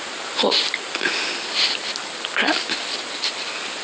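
Two short breathy noises close to the microphone, about two seconds apart, with faint clicks of an iPod Touch's on-screen keyboard being typed on in between.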